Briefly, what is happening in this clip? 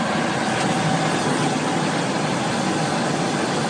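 Single-engine light aircraft's engine and propeller running steadily in flight, heard inside the cockpit as a loud, unchanging drone.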